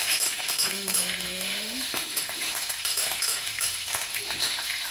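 Sliced seasonings tipped from a bowl into hot oil in a wok, sizzling and crackling with many sharp pops as they start to fry.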